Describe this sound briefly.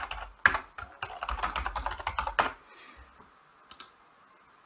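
Typing on a computer keyboard.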